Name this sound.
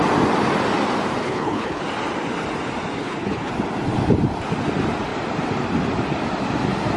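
ocean waves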